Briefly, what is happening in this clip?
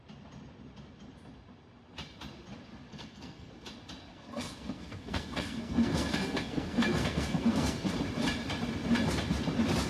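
LNER InterCity 225 train, led by its Mark 4 driving van trailer, approaching and running past: the wheels click over rail joints and points.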